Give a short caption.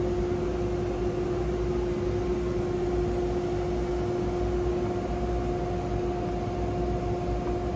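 Steady machine hum from a CNC router station with its dust collector running: an even rush of noise with a steady mid-pitched tone and a higher overtone.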